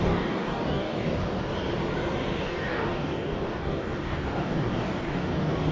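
Boeing 737-700 BBJ's CFM56-7 jet engines running at low taxi power: a steady rumble with a faint low hum in it. A few faint short chirps sound over it.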